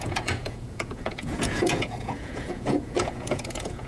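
Hand ratchet clicking in short, irregular strokes as 10 mm bolts are run down and torqued to 89 inch-pounds.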